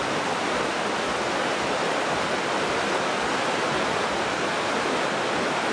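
Rushing white water of a mountain stream cascading over rocks in a narrow gorge, a steady, even roar.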